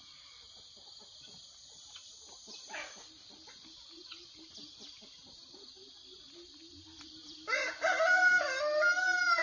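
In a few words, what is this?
rooster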